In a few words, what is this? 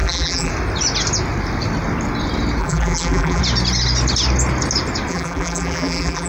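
finches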